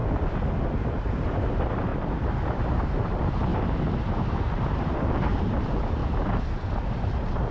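Steady wind buffeting the microphone of a camera on a moving car, a loud low rushing noise with no distinct tones.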